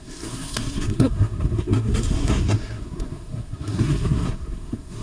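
Close handling noise from a baitcasting rod and reel being worked by hand: irregular scraping, rubbing and small knocks over a low rumble, with a short hiss about a third of half a second in.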